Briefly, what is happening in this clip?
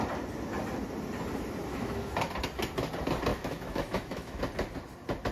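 Hiroden articulated tram passing close by.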